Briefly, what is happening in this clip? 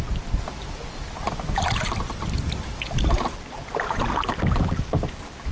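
Kayak being paddled: the paddle blade swishing and splashing through the water in uneven strokes, with dull knocks and bumps on the hull.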